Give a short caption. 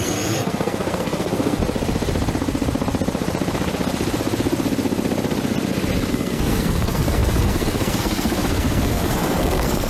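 Military attack helicopters' rotors and turbine engines running, heard across several abrupt cuts: first a Ka-52's coaxial rotors turning on the ground.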